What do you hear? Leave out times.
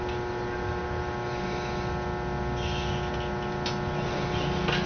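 A steady electrical hum made of several tones.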